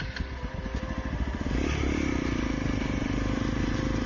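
Hero XPulse 200's single-cylinder engine pulling away uphill, with low, even firing pulses at first and a louder, steadier note as it picks up revs about two seconds in.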